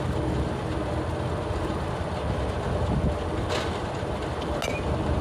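Steady outdoor background noise, broken about three and a half seconds in by a soft whoosh and about four and a half seconds in by a sharp double crack with a short ring: a softball struck by a composite bat in a batting cage.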